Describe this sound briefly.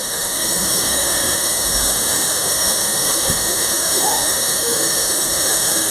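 Steady airy hiss of blowing air.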